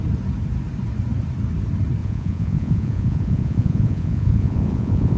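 Thunder rumbling low and continuously from a storm, with no sharp cracks.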